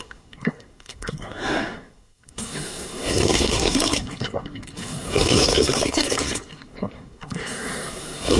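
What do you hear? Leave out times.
A person drinking from a water fountain.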